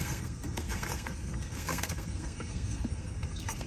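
A few faint, light clicks as the plastic cap is screwed back onto a car's coolant expansion tank, over a steady low outdoor background.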